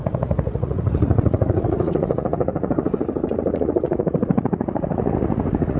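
Display aircraft flying overhead, a loud, steady engine sound with a rapid, even pulsing throb.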